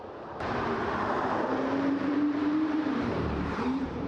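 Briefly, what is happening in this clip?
BMW M2 exhaust inside a road tunnel under hard acceleration: the engine note climbs and drops back at each upshift, several times through the gears.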